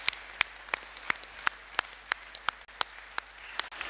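Audience applauding, with one pair of hands clapping close to the microphone at a steady pace of about three claps a second; the close claps stop shortly before the end.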